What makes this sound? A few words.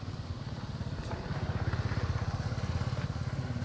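vehicle engine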